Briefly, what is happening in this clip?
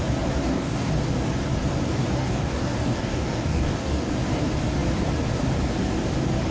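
Steady rushing rumble and hiss inside a Sound Transit Link light rail car as it runs through an underground station.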